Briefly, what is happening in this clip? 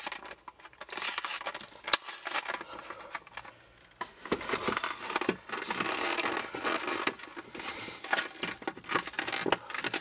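Plastic blister pack and cardboard backing card of a diecast model being handled and opened by hand, making irregular crackles, clicks and rustles.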